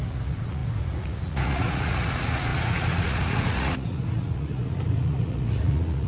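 Outdoor background noise: a steady low rumble, with a louder hiss from about a second in that cuts off suddenly about three and a half seconds in.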